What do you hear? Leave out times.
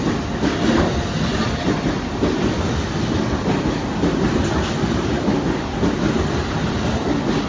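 JR East E233 series electric commuter train running along the platform and away: a loud, steady rumble of wheels on rail, with a few sharp rail-joint clacks.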